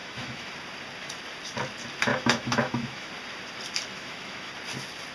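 Light rustling and scattered soft clicks from hands handling loose ground styrofoam and a woven plastic sack, with a short cluster of knocks and rustles about one and a half to two and a half seconds in.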